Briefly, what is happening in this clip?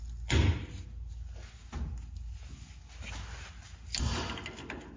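Hand tool working the tie rod adjusting sleeve on a 1989 Toyota pickup's front end, turning it to shorten the tie rod and correct toe-out.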